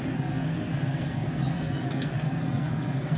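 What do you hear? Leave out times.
A steady low mechanical hum.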